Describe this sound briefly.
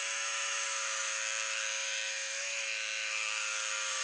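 Electric beard trimmer running continuously with a steady buzz, its pitch wavering slightly now and then.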